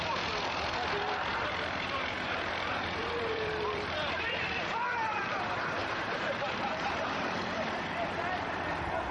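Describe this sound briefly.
Indistinct voices over a steady rushing noise.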